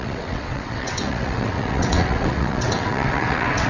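A few faint mouse-button clicks, spread about a second apart, over a low steady hum.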